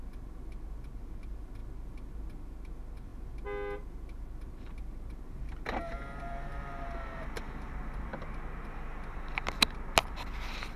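A pickup truck's horn honking behind a car waiting at a red light: a short toot about three and a half seconds in, then a longer honk lasting over a second about two seconds later, over the steady low hum of the idling car heard from inside the cabin. The honking urges the stopped driver to go through the red. Two sharp clicks come near the end.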